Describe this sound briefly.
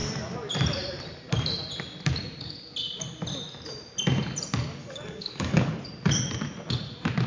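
A basketball game heard in an echoing sports hall: the ball dribbled on the wooden court, trainers squeaking, and players shouting to each other.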